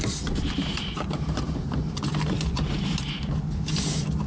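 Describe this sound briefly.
Hands fitting a plastic gauge and its cable connectors into a windshield-mount pod: irregular small plastic clicks, knocks and cable rustling, with a faint steady low hum underneath.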